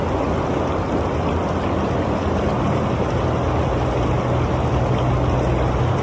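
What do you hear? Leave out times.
Yuba River water rushing steadily over the rocks of a riffle at the bank.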